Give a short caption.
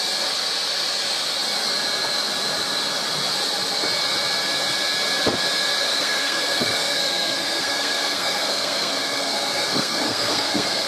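Plastic welder blowing steadily with an even rushing hiss while plastic filter-box panels are tacked together, with a couple of light knocks.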